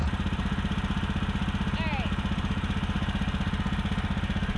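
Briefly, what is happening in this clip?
An old Argo amphibious ATV's engine running steadily on a trail.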